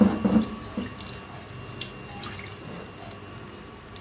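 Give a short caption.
Green cardamom pods crackling in hot ghee, with scattered small pops.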